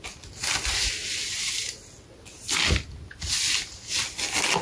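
Gym shorts' fabric rustling as they are handled and turned over: a longer rustle about half a second in, a sharper swish near the three-second mark, then a few shorter ones.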